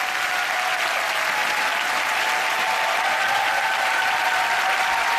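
Large studio audience applauding steadily, welcoming a performer onto the stage, the clapping growing slightly louder with a few faint steady tones over it.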